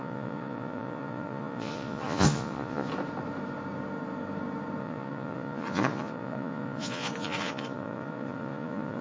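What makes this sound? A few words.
rain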